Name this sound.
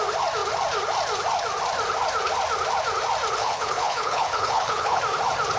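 siren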